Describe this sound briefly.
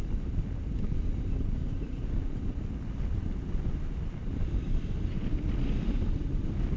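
Wind noise from the airflow of a paraglider in flight, buffeting the camera's microphone: a loud, steady, low rush that swells slightly now and then.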